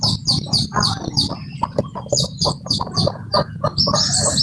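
Birds chirping in a fast, even series of short high notes, about four or five a second, with a louder run of chirps near the end.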